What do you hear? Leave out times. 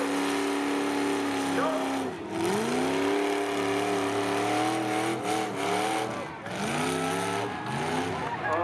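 Demolition derby car engines revving hard and dropping back again and again.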